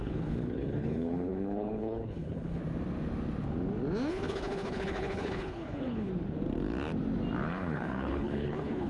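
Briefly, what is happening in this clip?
KTM Duke 390 single-cylinder engine heard from the rider's seat at riding speed, its pitch rising and falling again and again as the rider opens the throttle and shifts gears, over steady wind noise.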